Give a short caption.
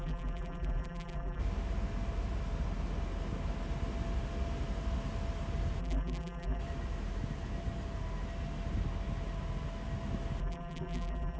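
PESA SA136 diesel railcar idling at a platform: a steady low rumble with a constant whine over it.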